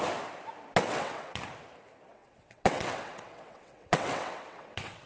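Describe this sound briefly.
Aerial firework shells bursting overhead.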